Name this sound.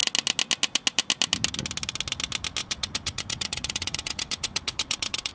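gas igniter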